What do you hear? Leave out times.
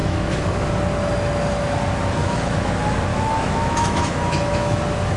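Iyotetsu streetcar running along street track, heard from on board.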